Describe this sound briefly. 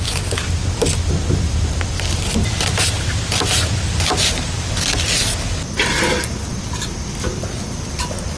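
A kitchen knife slicing potatoes and red bell pepper on a plastic plate: irregular sharp taps and clicks as the blade cuts through and strikes the plate.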